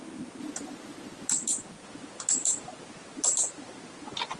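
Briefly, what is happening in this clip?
Computer mouse clicking.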